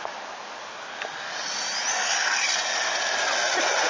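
Traxxas 1/16 E-Revo VXL RC truck on a 3S battery, its brushless motor and drivetrain whining at speed with tyre hiss on asphalt as it drives closer, growing steadily louder from about one and a half seconds in. The motor's pitch glides up and down with the throttle.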